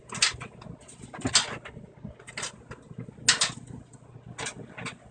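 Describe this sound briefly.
Front-load washing machine working a load of bedding.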